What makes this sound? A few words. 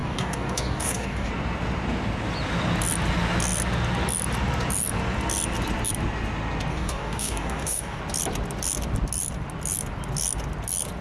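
ratchet wrench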